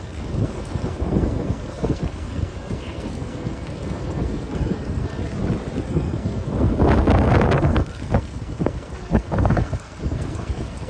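Rain-soaked street ambience with wind buffeting the microphone in uneven low rumbles, loudest in a gust about seven seconds in.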